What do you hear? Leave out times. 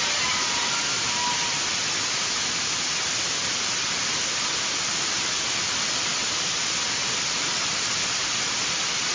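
Nitrous oxide / thermoplastic hybrid rocket motor firing on a static test stand: a loud, steady hiss that holds level and does not change.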